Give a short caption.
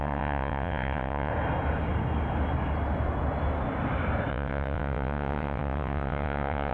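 Airbus A330-343 airliner with Rolls-Royce Trent 700 engines on final approach, gear down: a steady, loud jet rush with faint high whining tones through it.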